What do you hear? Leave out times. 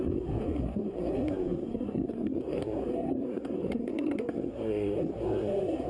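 Dirt bike engine running under load on a rocky trail.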